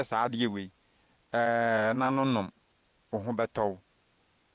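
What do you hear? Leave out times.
Crickets trilling steadily with a high, unbroken note, under a man's voice talking in short bursts.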